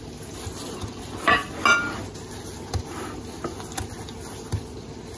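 Glass mixing bowl clinking twice, sharply and with a short ring, about half a second apart, followed by a few fainter taps as a donut is handled in the cinnamon sugar in it.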